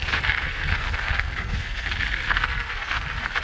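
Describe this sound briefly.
Mountain bike descending a rocky dirt trail: wind buffeting the camera microphone, with the tyres rumbling and the bike rattling over rock.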